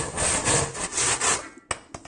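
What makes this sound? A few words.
hand saw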